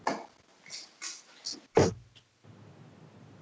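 A dart striking a bristle dartboard with one sharp thud about one and a half seconds in, after a few fainter clicks and scrapes.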